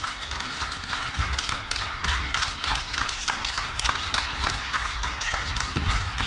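Basketball play on an indoor court: a rapid patter of players' sneaker footsteps and squeaks on the floor, with occasional ball thuds and a murmur of crowd voices.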